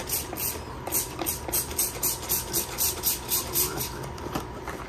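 Trigger spray bottle squirting cleaner in quick repeated sprays, about three a second, stopping about four seconds in.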